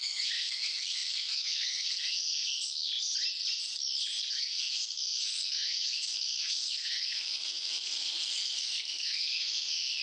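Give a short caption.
Dense, continuous, high-pitched twittering of swiftlets from a swiftlet lure-sound recording, the kind played in swiftlet houses to draw the birds in to nest.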